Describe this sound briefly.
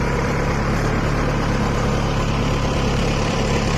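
An engine idling steadily, a low even hum that holds unchanged throughout.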